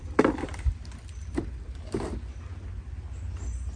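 A green plastic crate of collected plastic trash being handled and tipped out: a few short knocks and rustles of plastic over a steady low rumble.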